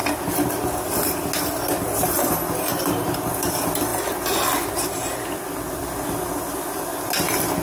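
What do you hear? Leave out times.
Metal spoon stirring in a steel pan, clinking and scraping against the sides and bottom in irregular strokes.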